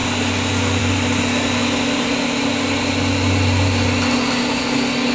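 Xiaomi Mi Robot Vacuum-Mop 2 Pro running: a steady hissing whir from its suction fan, with a low hum that swells and fades twice as it drives along the wall.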